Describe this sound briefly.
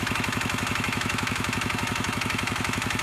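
Kubota walking tractor's single-cylinder diesel engine running steadily, with a rapid, even knocking beat.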